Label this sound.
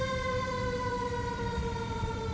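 fire engine siren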